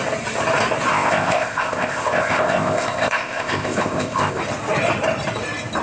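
Onion-tomato masala sizzling in a hot steel pan just after a splash of water, stirred with a steel ladle. The water went in because the masala had started to burn.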